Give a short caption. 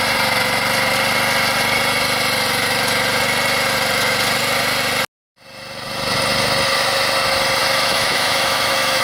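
Pasquali XB40 two-wheel tractor's small engine running steadily under load as its rotary plough churns through the soil.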